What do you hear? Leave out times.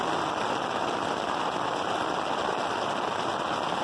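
Hail pelting the fabric of a tent, heard from inside: a dense, steady patter of countless small impacts.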